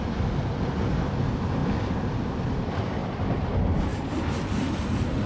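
Wind rumbling on the microphone over surf washing among shoreline boulders, with a short stretch of higher hiss about four seconds in.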